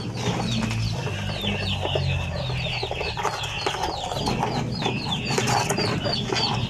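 Birds chirping, a rapid run of short high chirps, about three a second, over scattered light clicks and knocks of live mud crabs moving in a plastic basin of water and a low hum.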